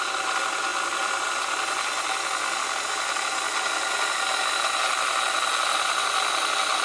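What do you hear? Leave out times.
Electric hand mixer's motor running at a steady speed, with a steady whine, as it drives a reduction gearbox and a belt-driven counter shaft.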